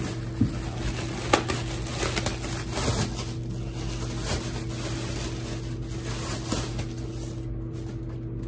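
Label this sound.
plastic bag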